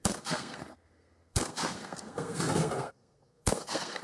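Three shotgun shots from a Mossberg pump shotgun fitted with a custom shrink-fit muzzle brake, each a sharp blast with a long echo trailing off after it.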